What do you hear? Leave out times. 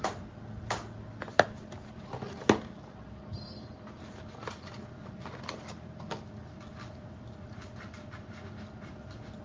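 Hands handling a cardboard product box and a braided wiring harness with plastic connectors: scattered clicks, taps and rustles.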